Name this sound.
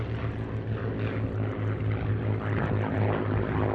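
aircraft engine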